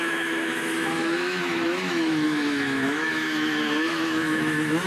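Yamaha SRX 440 snowmobile's two-stroke engine running at a fast idle. Its pitch wavers, with small throttle blips about two, three and five seconds in.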